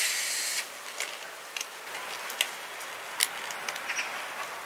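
Black disposable nitrile gloves being pulled onto hands: a short rustle at the start, then a series of sharp clicks and snaps as the stretched glove material slips over the fingers.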